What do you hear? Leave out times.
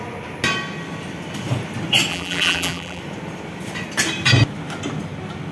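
Metal clinks and knocks of tools and parts being handled in the front luggage compartment of a VW Beetle 1303.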